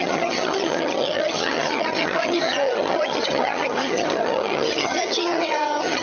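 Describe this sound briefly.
Children's voices chattering and talking over one another, steady throughout, in a busy room.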